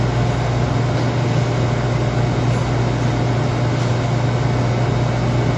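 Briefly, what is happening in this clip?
Steady low hum with an even rush of air from running kitchen machinery.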